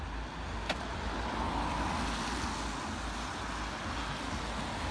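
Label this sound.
ambulance siren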